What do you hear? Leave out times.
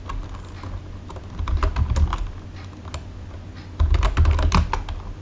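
Typing on a computer keyboard: a few scattered key clicks.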